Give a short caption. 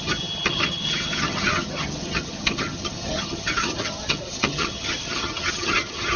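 Shredded cabbage, onion and peppers sizzling in a large metal wok as a metal spatula stirs and scrapes through them, with frequent sharp clacks of the spatula against the pan.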